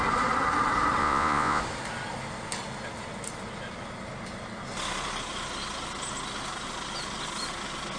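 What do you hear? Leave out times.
Clayton CB40 40-tonne battery electric locomotive moving slowly on yard track.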